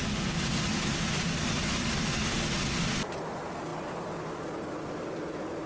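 Steady cabin noise of an airliner in flight: a low rumbling roar of engines and airflow with a faint steady hum. About three seconds in it drops suddenly to a quieter, thinner hiss.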